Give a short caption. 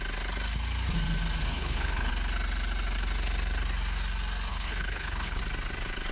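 Jackhammer drilling into rock in a narrow mine tunnel.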